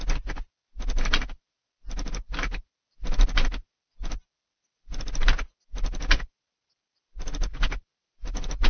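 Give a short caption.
Computer keyboard typing.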